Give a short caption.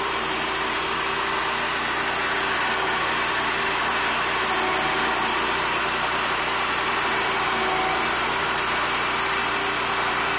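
BCS walk-behind tractor's gasoline engine running steadily at working speed, powering a Zanon 40-inch finish mower as it cuts grass.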